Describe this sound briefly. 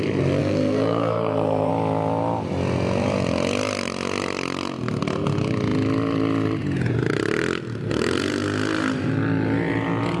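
Four-wheel-drive utility ATV engines revving up and down as the quads race around a dirt track, their pitch rising and falling with each throttle change.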